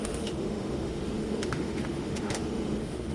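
Hands handling a small plastic tank and fitting a heating pad behind it: a few faint scattered clicks and taps, over a steady low hum.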